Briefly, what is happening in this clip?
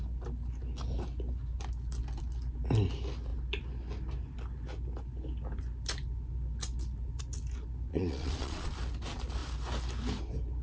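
Close-up chewing and crunching of carne asada tacos, with many small wet mouth clicks.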